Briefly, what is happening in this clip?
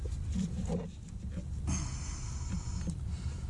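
Hand work on a power steering hose and clamp in a truck's engine bay: scattered clicks, small knocks and rustles over a steady low rumble.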